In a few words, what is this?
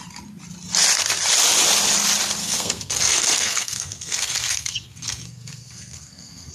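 rustling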